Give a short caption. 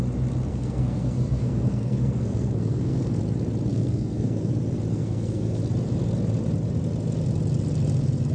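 Supermarine Spitfire V12 piston engines running at low taxiing power, a steady low drone that holds an even pitch.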